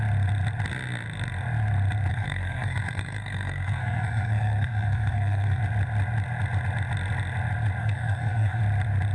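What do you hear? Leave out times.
Two-stroke superkart engine idling loud and steady, close to the microphone, while the kart stands still.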